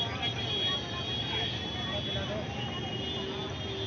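Busy street noise: many people talking at once over traffic rumble, with a steady high whine throughout.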